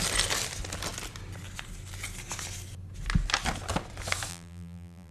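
Crinkling of a clear plastic kit bag and a folded paper parts list being handled and unfolded by hand, in two spells with a short pause about three seconds in.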